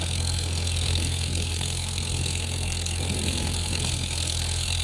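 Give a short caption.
1953 Farmall tractor's engine running steadily under load as the tractor grades a dirt driveway.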